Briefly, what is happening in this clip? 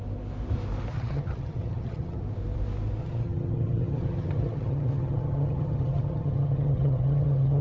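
Steady engine and road noise heard from inside a vehicle's cabin as it drives on a wet road. The engine note swells and changes pitch several times as it pulls away and accelerates.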